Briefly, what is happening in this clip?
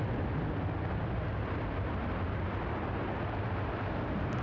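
Virgin Galactic SpaceShipTwo VSS Unity's hybrid rocket motor firing just after ignition: a steady, even rush of noise with a strong low rumble, starting suddenly and holding level through the burn.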